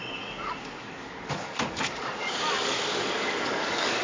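Metrowagonmash 81-765 'Moskva' metro train heard from inside the car as it pulls out of a station. Its running noise has a few sharp clacks about one and a half seconds in, then grows louder, with a steady high whine, as the train enters the tunnel.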